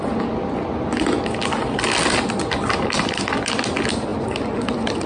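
Crunchy imo kenpi (fried, sugar-glazed sweet potato sticks) being chewed: a run of crisp crackling crunches, loudest about two seconds in.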